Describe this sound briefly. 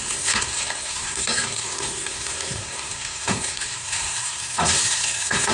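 Spiced rice sizzling in a metal saucepan while a wooden spoon stirs and scrapes through it. A few sharp knocks come as the spoon hits the side of the pan.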